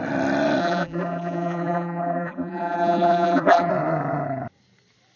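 A dog growling in long, low, continuous rumbles, broken twice by short pauses for breath. It stops abruptly near the end.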